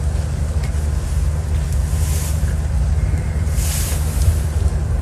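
Wind rumbling on the microphone, with brief hissing gusts about two and four seconds in.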